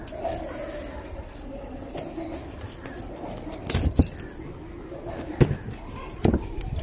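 Irregular sharp clicks and light clinks, as of small hard objects being handled, over faint background noise; the strongest come about four and six and a half seconds in.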